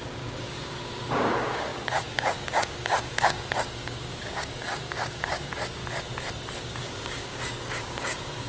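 Small hand file rasping across the edge of a walnut axe-handle wedge in quick strokes, about four a second with a short break in the middle, rounding off the wedge's corners. A single longer scrape comes just before the filing starts.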